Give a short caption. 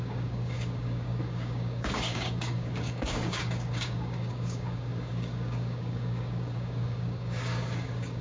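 Kicks landing on a hanging heavy bag with clattering, metallic rattles: single hits early on.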